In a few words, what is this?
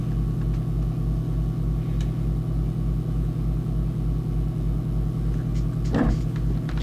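electrical hum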